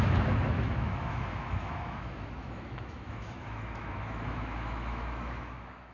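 Aerial firework bursting with a sharp bang at the start, followed by a low rumble with faint crackles that slowly fades away.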